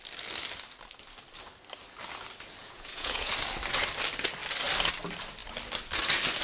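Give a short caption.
Plastic bag crinkling and rustling in several bursts.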